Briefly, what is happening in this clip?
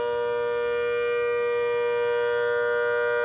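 Rotating siren sounding a chord at full blast.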